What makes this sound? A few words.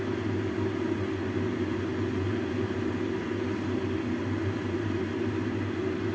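fan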